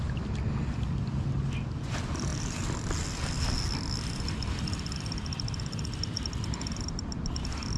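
An insect's steady high-pitched buzz sets in about two seconds in and keeps going, over a low background rumble.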